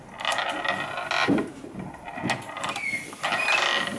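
Homemade pinball machine being played: its plastic flippers clack and a small ball rolls and knocks about the wooden tray, giving a run of irregular clicks and knocks, the strongest about one and a half seconds in.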